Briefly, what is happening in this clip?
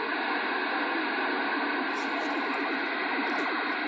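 Radio receiver playing a weak, garbled distant voice through steady static hiss, thin and tinny with no low end. The voice comes through for the first two-thirds.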